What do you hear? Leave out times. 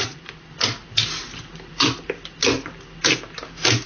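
Slime worked by hand, pressed, squeezed and stretched, giving wet crackling clicks and pops.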